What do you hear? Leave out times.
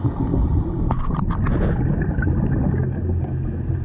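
Underwater ambience picked up through a diving camera: a steady muffled rumble of water.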